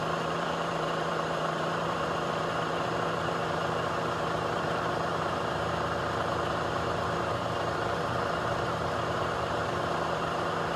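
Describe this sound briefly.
Milling machine spindle running steadily with a short starter drill spinning in the chuck: a constant, even hum.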